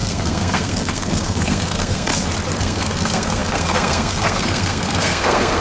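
Steady crackling and hissing of a molten lava flow burning through vegetation, with a single sharp crack about two seconds in and a swell near the end.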